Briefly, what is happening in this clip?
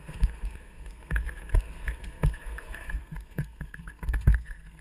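Downhill mountain bike riding fast over a rough dirt trail: a constant rumble and rattle of tyres and bike over roots and rocks, with frequent sharp knocks from the bike as it hits bumps.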